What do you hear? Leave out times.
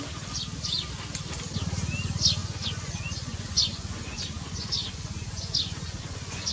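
Red-wattled lapwing calling: sharp high-pitched notes repeated in quick bursts, several times over, with scattered single notes between.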